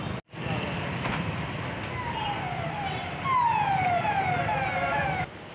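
Police vehicle siren sounding a run of repeated falling sweeps over street noise, starting about one and a half seconds in and cutting off suddenly shortly before the end.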